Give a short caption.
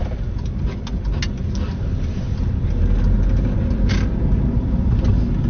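A car being driven, heard from inside the cabin.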